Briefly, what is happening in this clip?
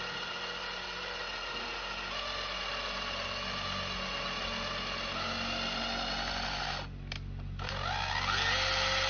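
Cordless drill turning an M6x1 tap slowly into the stripped oil check bolt hole of a KTM clutch cover, cutting new threads for a heli-coil.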